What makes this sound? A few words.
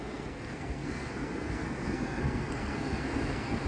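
ocean surf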